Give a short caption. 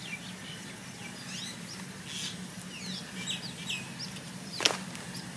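Open-air ambience: small birds chirping here and there over a steady low hum, with a high insect call pulsing at an even beat.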